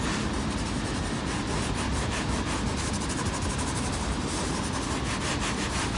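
Soft charcoal pencil scratching and rubbing across drawing paper, faint and continuous in many small strokes as the drawing is shaded.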